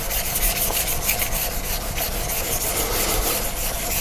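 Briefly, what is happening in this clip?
Steel plane iron rubbed back and forth on a wet 8,000-grit water stone, a gritty scraping of quick strokes: the final polishing stage of sharpening.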